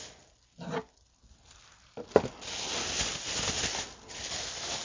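Clear plastic bag crinkling as it is handled and pulled at, starting about two seconds in after a sharp click.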